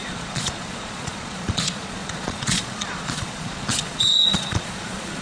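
Referee's whistle: a brief chirp at the very start, then a single short blast about four seconds in, the loudest sound here, signalling the server to serve. Scattered sharp slaps or claps sound between them.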